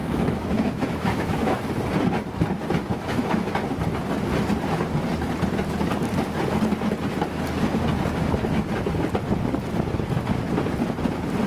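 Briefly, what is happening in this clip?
Boat motor running steadily under way, its low hum mixed with water rushing past the hull through slushy river ice.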